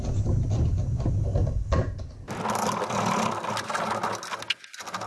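Low rubbing and knocking as a plastic housing is handled. About halfway in, a gritty scraping with many small clicks starts as a tool works inside the housing.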